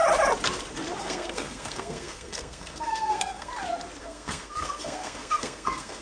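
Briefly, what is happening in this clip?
A litter of three-week-old miniature schnauzer puppies whimpering and squeaking, many short high cries one after another.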